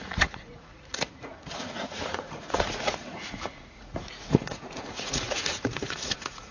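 Packaging being handled: a cardboard box, foam inserts and a plastic bag rustling and scraping as the speaker is lifted out, with scattered knocks.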